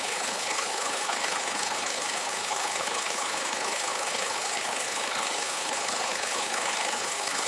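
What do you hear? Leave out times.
Film projector running steadily: an even, unchanging mechanical whirr from its motor and film-advance mechanism.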